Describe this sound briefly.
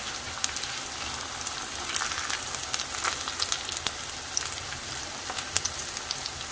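Hands pressing pieces of chicken fillet into coarse breadcrumbs, giving faint, separate crunchy rustles.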